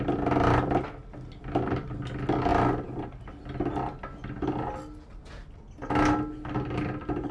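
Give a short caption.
Enerpat copper wire stripper being cranked, its gears turning as a thick, double-insulated copper cable is drawn through the blades to slit the insulation. The sound runs steadily.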